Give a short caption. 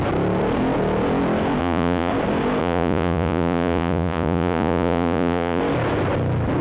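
Off-road vehicle's engine idling.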